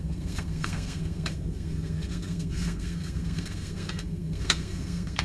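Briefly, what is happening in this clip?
Dry sunflower husks and a folded sheet of paper rustling and crinkling as the husks are tipped into a glass flask.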